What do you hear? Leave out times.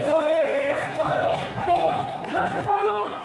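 A basketball bouncing on an indoor court floor during play, with players' running footsteps and voices and calls carrying through a large sports hall.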